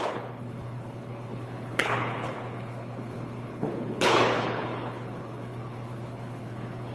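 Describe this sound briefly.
Baseball drill impacts in a large indoor hall.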